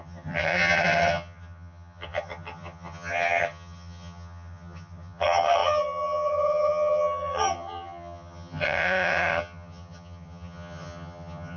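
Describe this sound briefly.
Sheep bleating again and again in short, quavering calls, from a flock that the owner found acting strangely shortly before a small earthquake.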